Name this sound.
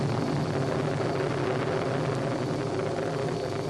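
rocket engine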